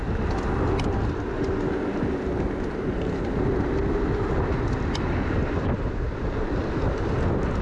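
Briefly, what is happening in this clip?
Steady wind rush on a body-worn camera's microphone while riding an electric moped, with a few faint clicks scattered through.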